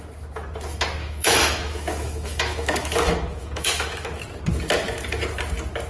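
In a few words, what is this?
electrical panel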